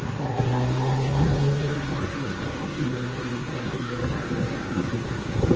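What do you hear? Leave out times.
A siren wailing slowly.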